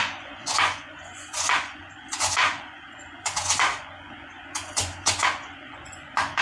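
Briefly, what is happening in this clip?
Kitchen knife chopping red onion on a wooden cutting board.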